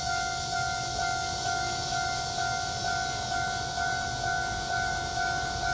Jiadong Rd., Bade Dist. - the ground 3
Next to the railroad track, Cicada and Traffic sound, for World Listening Day 2017
Zoom H2n MS+XY
18 July 2017, ~16:00